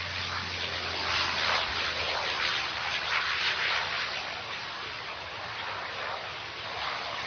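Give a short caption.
Cessna 208 Caravan's turboprop engine and propeller running as the plane rolls along the runway: a continuous rushing drone that swells and eases several times.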